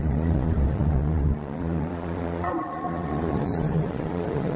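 Low rumble of road traffic under a spirit box app's sweep of choppy static and broken radio-like tones, played at full volume through a speaker. About three seconds in, a cluster of tones slides down and then holds.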